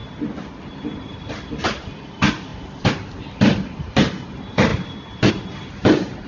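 A run of evenly spaced knocks, about three every two seconds, faint at first and louder from about two seconds in, some eight strong knocks in all.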